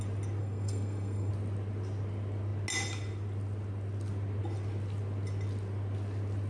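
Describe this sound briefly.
Metal fork and spoon clinking against a ceramic bowl while stirring and tossing instant noodles.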